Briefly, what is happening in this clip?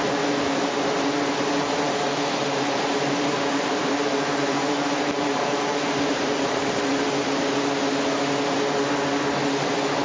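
Aircraft noise on a carrier flight deck in three cuts. First a steady hum with several held tones.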